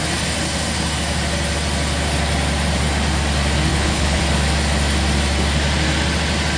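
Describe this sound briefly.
Sawmill band saw running steadily with a low motor drone while its blade saws through a large log.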